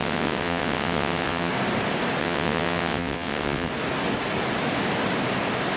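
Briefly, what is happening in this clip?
Steady rush of heavy whitewater: a big river standing wave and the flooded rapids around it.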